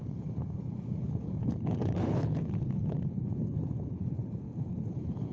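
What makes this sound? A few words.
vehicle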